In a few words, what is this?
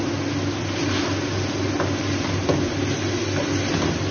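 frying meat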